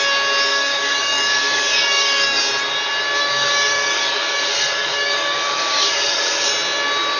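Woodworking power tool running continuously while cutting or machining wood for kitchen furniture: a loud, steady, high whine over a rasping hiss.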